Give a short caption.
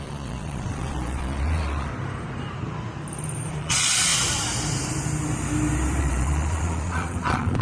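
Steady low outdoor rumble.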